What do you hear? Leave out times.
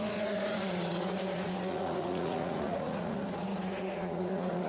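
Engines of several standard-class autocross cars racing together on a dirt track, rising and falling in pitch as the drivers accelerate and lift through the corners.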